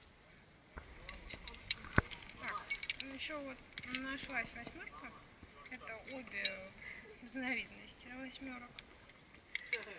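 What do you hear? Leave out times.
Metal climbing hardware, carabiners and a descent device, clinking and clicking as it is handled and clipped onto a harness.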